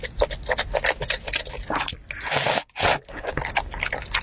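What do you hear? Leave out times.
Close-miked eating sounds: a person chewing and crunching food with steady small wet clicks.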